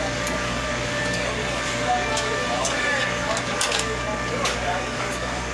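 Indistinct background voices over a steady low mechanical hum, with a few light clicks scattered through.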